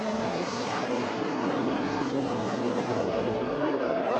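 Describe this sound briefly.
Sprintcar V8 engines racing on a dirt oval: several cars running loud and hard at once, their engine notes rising and falling as they lap through the turns and past.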